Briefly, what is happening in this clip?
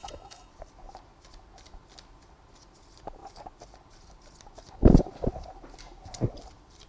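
A deck of tarot cards shuffled by hand: a run of faint quick flicks and slides of card on card.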